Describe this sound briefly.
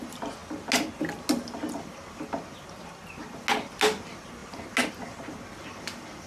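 A spatula knocking and scraping against a non-stick frying pan while stirring meat in a watery tomato sauce, with about ten irregular sharp clacks.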